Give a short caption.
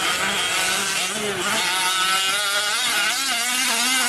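Several 1/5-scale gas RC race trucks' small two-stroke engines revving up and down, their pitches rising and falling over one another as they race.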